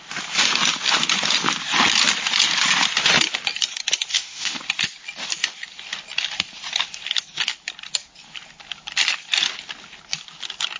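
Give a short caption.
Camping gear being handled.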